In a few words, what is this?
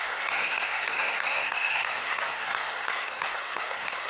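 applause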